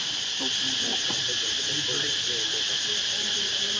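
A faint, steady, high-pitched insect chorus.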